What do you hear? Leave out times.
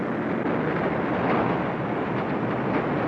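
Steady, dense running noise of tracked armoured vehicles, engines and tracks together, on an old newsreel soundtrack.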